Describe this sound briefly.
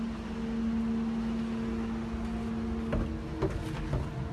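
Truck-mounted duct-cleaning power vacuum running: a steady hum under a loud rush of air.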